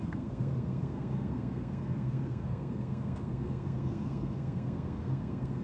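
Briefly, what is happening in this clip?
Steady cabin noise inside a Boeing 737-800 in flight on approach: the drone of its CFM56-7B engines and the rush of airflow, with a strong low hum.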